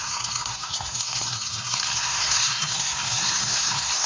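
Potato-and-cornflour bites frying in hot oil in a small pan: a steady sizzle with fine crackling.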